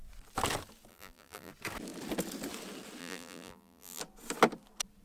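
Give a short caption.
A string of clicks, knocks and clatter from portable solar panels and a portable power station being handled and connected.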